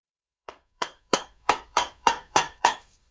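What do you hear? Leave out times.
Workshop tool sounds for a channel intro.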